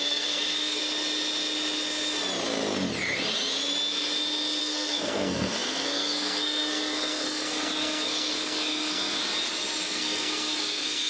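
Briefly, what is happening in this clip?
WEN Snow Blaster 5662 13.5-amp electric snow thrower running, its electric motor and auger whining steadily.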